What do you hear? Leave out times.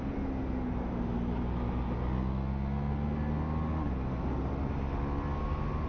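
KTM Duke 390's single-cylinder engine with an aftermarket Akrapovič exhaust accelerating hard, its note rising steadily in pitch.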